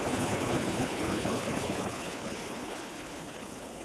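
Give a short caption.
Wind gusting against the microphone.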